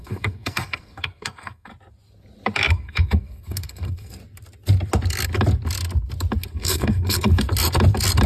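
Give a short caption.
A ratchet clicks as it turns a long socket extension with a 15 mm deep-well socket, working the hydro-boost mounting nuts loose under the dash. The clicking comes in runs.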